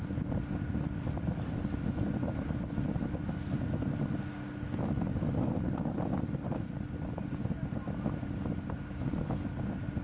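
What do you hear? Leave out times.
Outboard motor on a small fishing boat running steadily at speed, a constant drone, with wind buffeting the microphone.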